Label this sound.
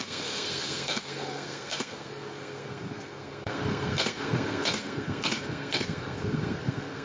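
nail gun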